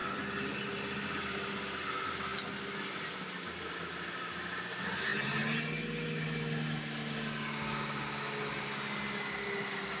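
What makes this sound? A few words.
toy truck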